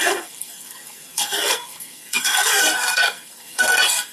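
Metal spoon stirring cooked rice in a hammered steel pot, scraping against the pot in four short bouts with a faint metallic ring.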